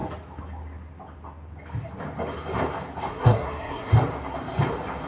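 Miele Softtronic W5820 front-loading washing machine washing: water and wet laundry sloshing and splashing in the turning drum. A low steady hum gives way about one and a half seconds in to sloshing with dull thumps roughly every two-thirds of a second.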